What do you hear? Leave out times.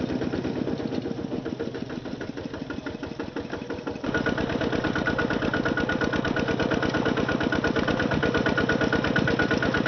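Single-cylinder diesel engine of a two-wheel walking tractor running steadily under load, pulling a disc plow through wet paddy soil.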